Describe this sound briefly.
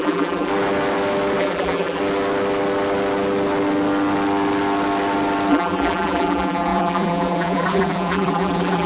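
Airboat's engine and large air propeller running at speed, a loud steady drone made of several tones at once, its pitch wavering slightly.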